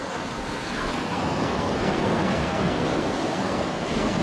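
Small sea waves breaking and washing around boulders in shallow water, a steady surf that grows slightly louder, with wind buffeting the microphone.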